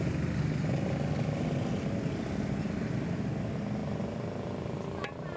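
Motorcycle and car traffic on a busy street: a steady drone of engines passing close by, easing off slightly near the end.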